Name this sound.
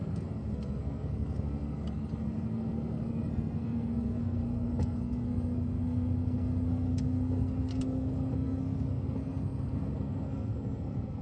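bus engine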